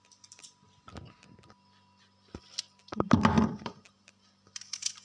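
Kitchen knife working through a fresh apple, then apple pieces dropping into an empty plastic bucket, a short loud clatter about three seconds in.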